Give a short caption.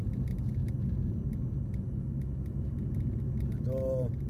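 Steady low road and engine noise heard inside the cabin of a moving car.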